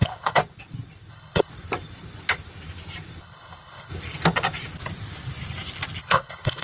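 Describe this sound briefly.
Parts of a Chogokin Thousand Sunny model ship being handled and fitted by gloved hands: scattered small clicks and light knocks with short rustles.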